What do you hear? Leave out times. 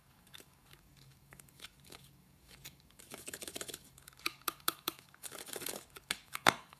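Crinkling and tearing of packaging as the seal strip is peeled from a plastic surprise egg, with scattered sharp plastic clicks.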